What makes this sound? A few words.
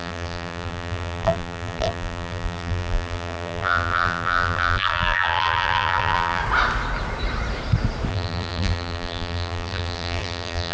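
wild turkey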